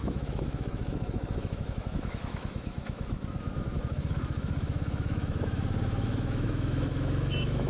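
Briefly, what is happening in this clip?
Royal Enfield motorcycle engine running steadily under way.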